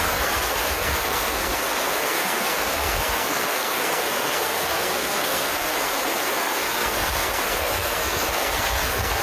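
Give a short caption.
Small mountain creek running steadily, with an irregular low rumble of wind on the microphone that comes and goes.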